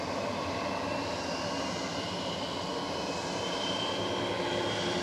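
Boeing 727 freighter's Pratt & Whitney JT8D jet engines running, with a steady rumble and a whine that slowly rises in pitch as an engine spools up during start.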